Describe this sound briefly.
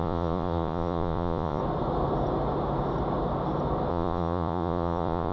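Steady road and engine noise of a car driving at motorway speed, heard from inside the cabin.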